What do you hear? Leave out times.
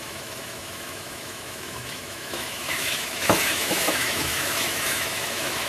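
Onion-tomato masala with garlic-ginger paste and freshly added chopped green chillies sizzling in hot oil in a metal wok, stirred with a wooden spatula.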